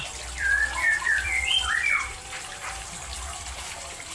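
Water trickling steadily, with a quick run of short, high chirping calls in the first two seconds.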